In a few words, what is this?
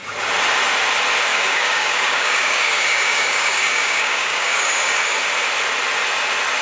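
bandsaw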